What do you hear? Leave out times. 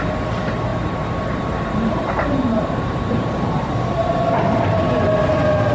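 Keihan electric train running through the station, its wheels rumbling with rhythmic clicking.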